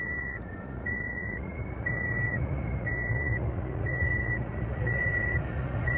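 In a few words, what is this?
jet engine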